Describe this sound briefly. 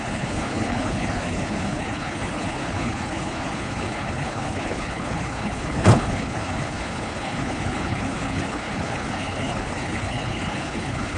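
Diesel engines of UD Quester tank trucks running as they work up a muddy slope.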